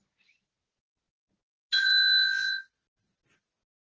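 A single bright bell-like ding about two seconds in, with clear ringing tones that die away within a second.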